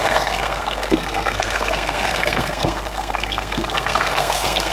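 Wooden spoon stirring thick egusi soup in a pot: wet, soft scraping with a few light knocks of the spoon against the pot.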